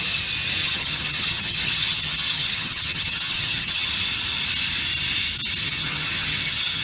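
Freight train cars (tank cars and covered hoppers) rolling past on the track: a steady low rumble and hiss of steel wheels on rail, with one faint click about five and a half seconds in.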